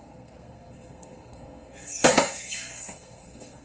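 A sudden clatter of hard objects a little over two seconds in, dying away over about a second.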